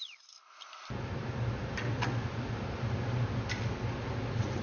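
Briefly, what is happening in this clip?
Blender motor whining high and steady.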